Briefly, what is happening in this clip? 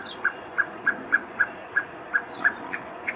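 Male common blackbird giving its alarm call, a parent searching for its fledgling.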